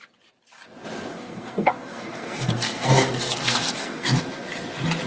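Paper tissue rubbing and scraping as a gloved hand wipes clean the cup and bob of a Lorrca MaxSis red-cell deformability analyser: irregular scratchy wiping strokes that start about half a second in.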